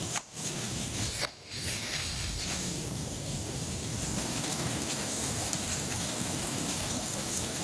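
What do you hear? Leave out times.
Steady rushing water noise.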